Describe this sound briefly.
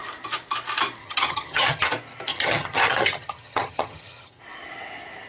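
Metal burner parts and tools clicking and rattling as an oil burner is taken apart.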